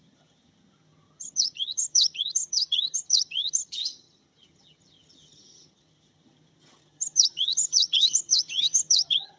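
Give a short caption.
Cinereous tit (gelatik batu) singing.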